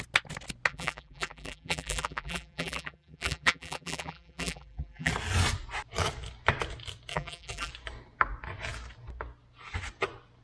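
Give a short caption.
Large kitchen knife chopping fresh ginger root on a cutting board.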